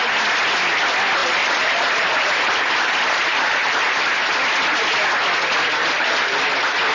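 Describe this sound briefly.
Audience applauding steadily in a long, unbroken round of applause at the close of a talk.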